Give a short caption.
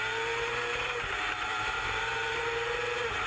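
Racing superbike engine at high revs, heard close from an onboard camera with wind rush. The note climbs and drops sharply at several gear changes.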